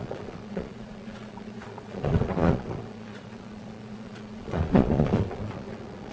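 A cat's paws thumping and scrabbling on soft sofa cushions as it pounces, in short bursts of knocks and scuffles: near the start, about two seconds in, about four and a half seconds in, and again near the end.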